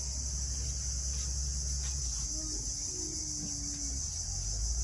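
Steady, high-pitched drone of an insect chorus, with a low rumble beneath it. A sharp click at the start and a light knock near the end.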